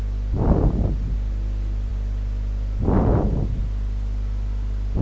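Steady low electrical hum on the recording. Over it come three short, soft noisy puffs about two and a half seconds apart, the loudest near the start, the middle and the very end.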